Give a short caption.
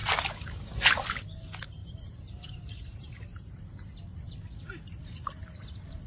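Small birds chirping in short falling notes over a steady high insect drone.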